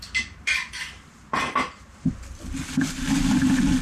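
A metal spoon stirring coffee in a glass mug, clinking against the glass several times in quick succession. About three seconds in comes a sharp knock, followed by about a second of crackling.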